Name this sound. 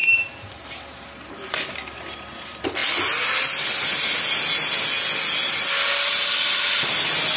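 angle grinder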